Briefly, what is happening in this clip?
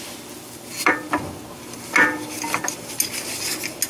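Irregular metallic clinks, clicks and scrapes of hand tools and brake hardware on a Mercedes-Benz AMG front brake caliper: the pad retaining spring being handled, a caliper spreader tool pushing the pistons back between the pads, and a screwdriver levering the pads.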